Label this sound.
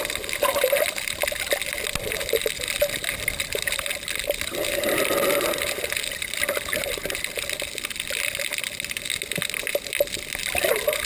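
water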